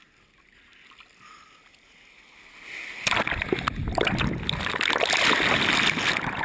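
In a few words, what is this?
ocean waves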